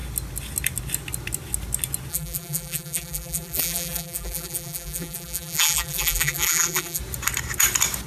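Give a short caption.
Hamilton 992 railroad pocket watch ticking rapidly and steadily, with two bursts of sharp metallic clicking and scraping as its gold case back and bezel are turned and handled, plus a few single clicks.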